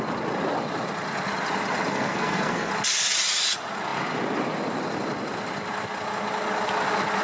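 A sudden loud blast of air hiss, under a second long, about three seconds in, typical of a truck's air brake system venting. Under it is the steady sound of a truck running.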